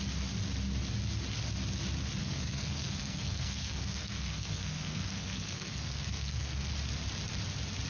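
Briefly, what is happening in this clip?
Heavy rain pouring down onto asphalt and parked cars: a dense, steady hiss, with a low rumble underneath.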